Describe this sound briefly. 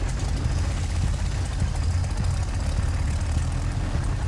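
Piston engine and propeller of a small high-wing aerobatic plane running steadily at idle on the ground: an even low drone with a hiss over it.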